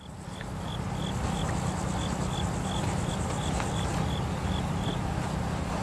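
Crickets or similar autumn insects chirping in the trackside grass: an even series of short, high chirps, about three a second, that stops a little after four and a half seconds in, over a finer high trill and a steady low background rumble.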